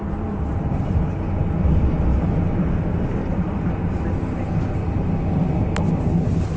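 Steady low rumble of a CityElefant electric train running at speed, heard from inside the carriage. There is one sharp click about six seconds in.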